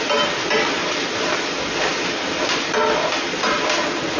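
A utensil scraping and clicking against a skillet while stuffing of bread cubes and sautéed onions and celery is stirred, a few sharp irregular clicks over a faint steady sizzle.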